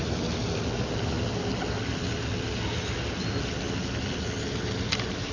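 Steady low rumble of distant road traffic, with a single click about five seconds in.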